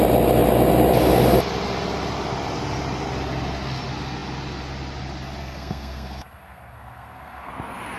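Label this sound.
tractor engine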